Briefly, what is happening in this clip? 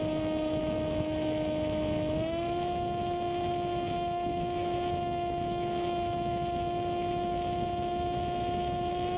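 The electric motor and propeller of a depron flying wing, heard from the onboard camera, running with a steady whine over a rush of wind.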